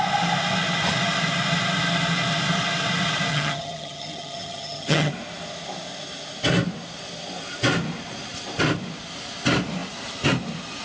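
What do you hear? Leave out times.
Steam locomotive sounds: a steady, loud hiss of steam.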